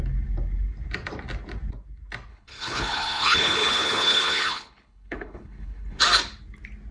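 Cordless drill with a diamond bit running for about two seconds as it bores into a lava rock held under water, its pitch stepping up partway through the run. A short second burst from the drill comes about a second and a half later.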